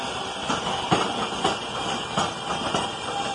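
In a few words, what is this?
subway train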